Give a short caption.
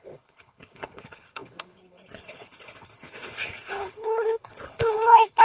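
A piglet squealing in a plastic crate.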